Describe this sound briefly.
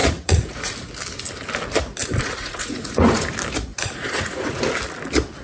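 Hands squishing and mixing slime in a glass bowl.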